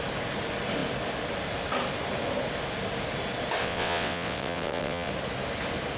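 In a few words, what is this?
blender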